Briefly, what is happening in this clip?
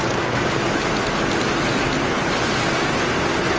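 R42 New York City subway train at an elevated station.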